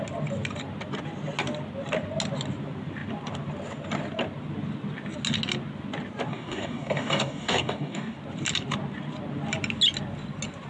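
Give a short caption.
Coloured pencils and plastic felt-tip markers clicking and rattling against each other as a hand sorts through them in a wicker basket.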